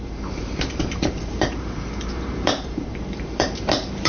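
Table knife and fork clinking and scraping against plates and bowls: a handful of sharp, irregular clinks, the loudest about two and a half seconds in.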